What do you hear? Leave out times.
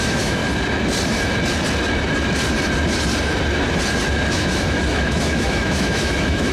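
Freight train of open gondola wagons rolling past: a steady rumble of steel wheels on rail with rapid clicking over the rail joints, and a thin steady whine from the wheels above it.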